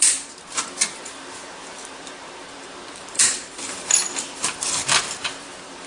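Wire mesh and tie wire being worked with diagonal pliers: two sharp metallic clicks about three seconds apart, with lighter clicks and rattles of the mesh in between and toward the end.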